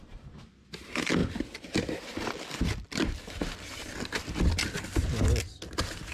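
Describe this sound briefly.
Cardboard box packing being rummaged by hand: plastic wrap crinkling and cardboard flaps rustling, with a few dull knocks.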